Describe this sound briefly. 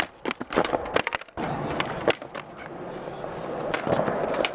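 Skateboard on concrete: a rapid run of clacks and scrapes as the board grinds a ledge's metal edge.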